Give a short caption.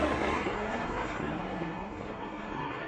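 Propeller airplane flying overhead.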